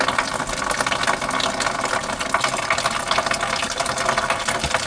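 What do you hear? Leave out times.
Washer fluid pouring out of the open pump port of a Mercedes C-Class washer-fluid reservoir and splashing into a drip tray.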